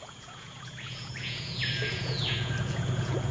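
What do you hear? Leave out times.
Small Yamaha 15 outboard motor running steadily at low speed.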